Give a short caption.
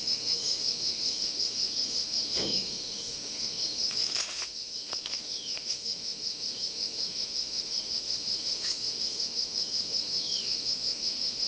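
Insects calling in a steady, fast-pulsing high chirr.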